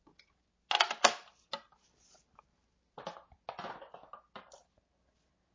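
White cardstock being folded along a fresh score line: a sharp crackle about a second in, then softer rustling and crackling a couple of seconds later as the fold is worked.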